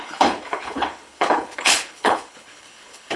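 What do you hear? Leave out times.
Hand work on wooden chair parts: a run of short, irregular rubbing and scraping strokes on wood.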